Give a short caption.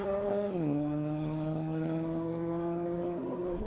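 Hyundai Elantra N's turbocharged 2.0-litre four-cylinder engine pulling on a track.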